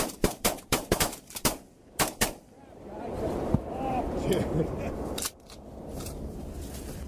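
A rapid volley of shotgun blasts from several hunters firing at once at ducks passing overhead, about a dozen shots packed into the first two and a half seconds, then stopping.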